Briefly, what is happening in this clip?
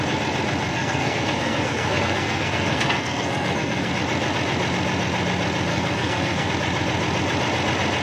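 Backhoe's diesel engine running steadily, heard from inside the operator's cab, with an even, fast-knocking engine pulse.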